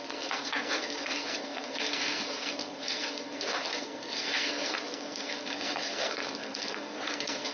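Metal spoon stirring thick grated-zucchini batter in a plastic bowl, working in freshly added flour: soft, irregular scraping with light taps of the spoon against the bowl.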